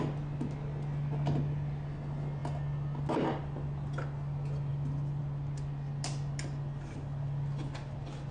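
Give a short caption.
Scattered plastic clicks and knocks as an oval LED camper light fixture is handled and its lens cover is taken off.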